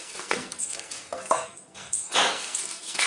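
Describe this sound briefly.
Styrofoam packing inserts squeaking and rubbing, and plastic wrap rustling, as a mini sewing machine is pulled out of its foam packaging. Scattered light clicks and knocks come through.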